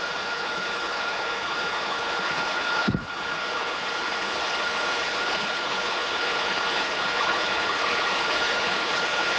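Hot-air heat gun blowing steadily, with a steady high whine from its fan, as it shrinks the sleeve of a waterproof heat-shrink crimp connector onto a wire. A brief click about three seconds in.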